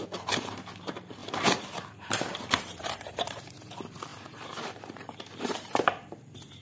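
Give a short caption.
Paper mailer envelope being torn open and handled, crinkling irregularly, with sharper rips and crackles.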